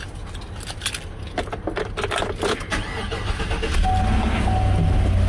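Keys rattling and clicking at the ignition of a 2016 Chevy Silverado, then about three and a half seconds in its 5.3-litre V8 starts and settles into a steady idle, heard from inside the cab. A dash chime tone sounds on and off over the idle.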